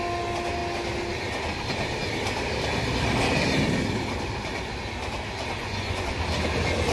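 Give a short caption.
Electric locomotive of an Indian Railways express sounding a short two-tone horn.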